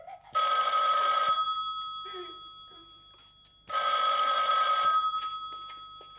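Telephone bell ringing twice, about a second each time and some three seconds apart, each ring fading away afterwards. A sharp clack near the end as the receiver is picked up.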